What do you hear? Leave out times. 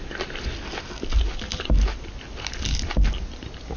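Close-miked chewing of crunchy raw leafy salad: irregular crisp crunches and mouth sounds as the leaves are bitten and chewed.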